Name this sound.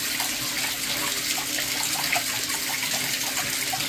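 water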